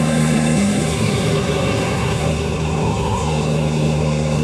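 Portable fire pump's engine running steadily at high revs under load, pushing water into the hose lines.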